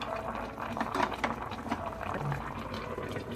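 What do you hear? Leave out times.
Andong jjimdak (chicken, vegetables and soy-sauce braising liquid) bubbling hard in an opened pot on high heat: a steady dense crackle of small bursting bubbles. It has reached the boil with steam rising, the point at which the heat is turned down to simmer.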